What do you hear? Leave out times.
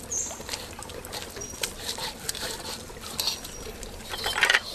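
Wet squishing and rubbing as hands massage a chili-and-herb marinade into raw pork ribs in a metal wok, with occasional clicks against the pan.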